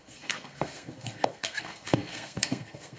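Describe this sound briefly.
Hands kneading oil-coated bhatura dough in a stainless-steel bowl.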